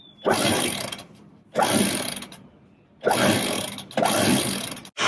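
Electric sailboat cockpit winch running in five short bursts of about a second each, switched on and off by its push button as it hauls in the line that hoists the dinghy onto the stern davits.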